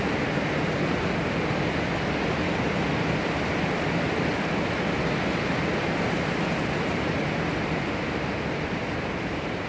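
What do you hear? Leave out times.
Heavy rain pouring steadily onto grass and trees: a constant, even hiss of a downpour.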